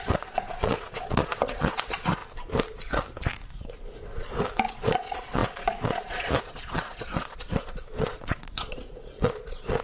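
Frozen matcha-powdered ice crunching as a metal spoon scrapes and scoops it in a glass bowl and it is chewed: a rapid, irregular run of crisp crunches and clicks, several a second.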